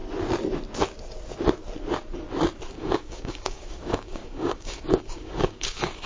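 Close-miked crunching and chewing of a frozen sweet ice bar, in a steady run of crisp crunches about two a second.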